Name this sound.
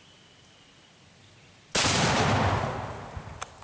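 explosion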